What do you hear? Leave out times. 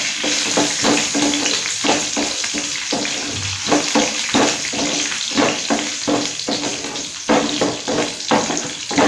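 An Indian tempering of garlic, lentils, cumin, mustard seeds and dried red chillies sizzling in hot oil in a nonstick frying pan, with frequent irregular crackles and pops, stirred with a wooden spatula.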